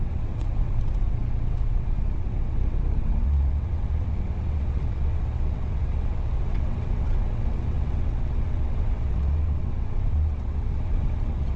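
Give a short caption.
VAZ 2105 rally car's four-cylinder engine running under load, its note shifting with throttle and gear changes.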